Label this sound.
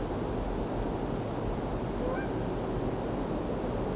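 bird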